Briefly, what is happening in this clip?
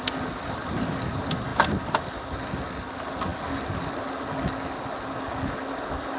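Wind buffeting the microphone of a handlebar-mounted phone on a Lectric XP 3.0 electric bike as it picks up speed on pavement, with rolling road noise.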